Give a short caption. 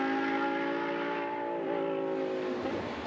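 V10 engine of a Lamborghini Huracán LP 620-2 Super Trofeo race car at full throttle on track, its pitch climbing and snapping back down again and again with quick upshifts through the sequential gearbox.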